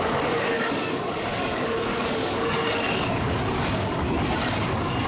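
Double-stack intermodal freight train rolling past close by: a loud, steady rumble of wheels on rail, with a thin wheel squeal that comes and goes.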